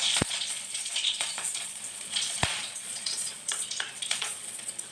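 Chopped green chilli sizzling and crackling in a little hot oil in a kadai, the sizzle slowly easing off. Two sharp knocks come about half a second and two and a half seconds in.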